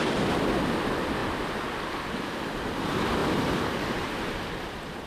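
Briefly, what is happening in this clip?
Sea surf.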